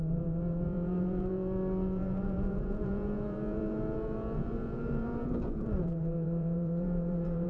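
Citroën Saxo VTS race car's 1.6-litre 16-valve four-cylinder engine under hard acceleration, heard inside the cabin. Its pitch climbs slowly, then drops sharply about five and a half seconds in at a gear change and holds steady at the lower pitch.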